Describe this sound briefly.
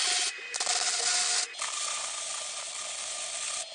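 Electric arc welding a square steel tube onto a steel plate.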